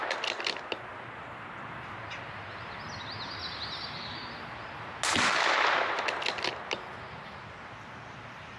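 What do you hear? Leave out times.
CZ 457 MTR bolt-action .22 LR rifle firing ELEY Match ammunition.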